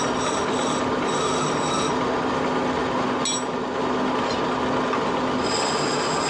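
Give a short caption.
A hand turning chisel scraping and cutting a spinning wooden spindle on a wood lathe, with the lathe's drive humming steadily underneath.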